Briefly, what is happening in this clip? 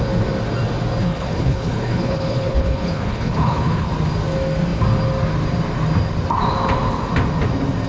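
A steady low mechanical drone with a constant hum tone in an enclosed racquetball court, with a few faint knocks.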